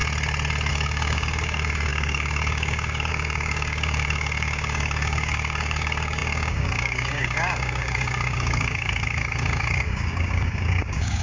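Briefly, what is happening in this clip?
Oliver Hart-Parr 18-27 tractor engine running hard and steady under load as it pulls a weight-transfer sled.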